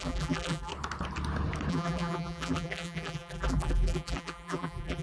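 Typing on a computer keyboard: a quick, uneven run of key clicks, over a low steady hum.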